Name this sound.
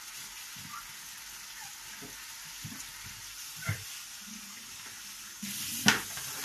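water tap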